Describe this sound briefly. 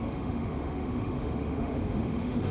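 London Underground 1992 Stock tube train running at speed, heard from inside the carriage: a steady rumble with an even hum underneath.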